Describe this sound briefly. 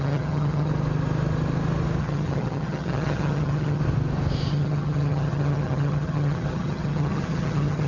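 Royal Enfield Classic 350 single-cylinder engine running through a Hitchcock's de-cat exhaust pipe.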